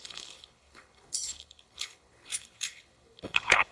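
A sheet of paper handled in the hands: a soft rustle, then a series of small crackles and taps, with the loudest crackle and knock near the end.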